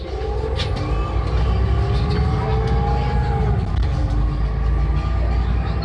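City bus pulling away and accelerating, with a heavy low rumble and a drivetrain whine that rises in pitch, then drops about three and a half seconds in.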